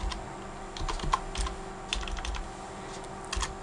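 Computer keyboard keys pressed one at a time, about eight faint, irregularly spaced clicks, over a low steady hum.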